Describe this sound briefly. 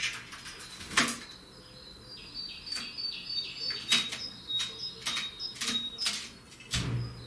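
Common blackbird pecking food from inside a glass jar lying on its side: sharp, irregular taps of its beak against the glass and seeds.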